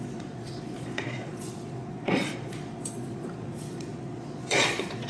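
Metal fork and spoon clinking and scraping against a plate of rice and beans while eating: a few sharp clinks, the loudest a little before the end.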